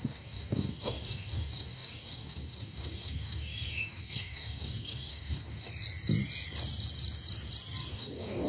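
Insects chirping in a steady chorus, a high pulsing trill at about three to four pulses a second over a thinner continuous high buzz. A couple of faint soft thumps come through about half a second in and again later.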